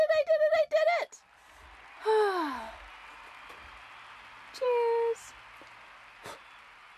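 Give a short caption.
Propane hissing steadily from a stove burner of a newly plumbed domestic gas stove as it is being lit, showing that gas is reaching the burner.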